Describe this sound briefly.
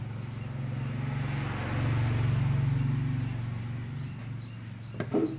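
A motor vehicle passing outside.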